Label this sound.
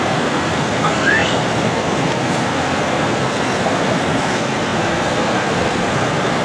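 water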